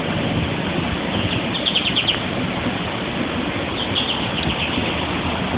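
Bird chirping: two quick series of high chirps, about one and a half seconds in and again about four seconds in, over a steady background hiss.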